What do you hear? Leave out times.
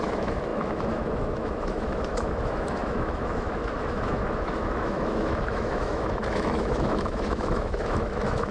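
Wind buffeting the microphone of a mountain bike in motion, mixed with tyres rolling over a gravel and dirt track. Scattered short clicks and knocks come from the bike rattling over the bumps.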